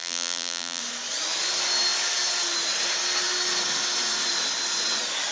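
A small handheld power tool, like a cordless drill, runs steadily at a bike's bottom bracket. It starts just after the beginning, its motor whine steps up slightly in pitch about a second in, and it cuts off at the end.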